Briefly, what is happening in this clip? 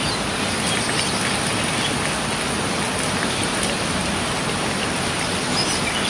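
Rain falling steadily, an even hiss.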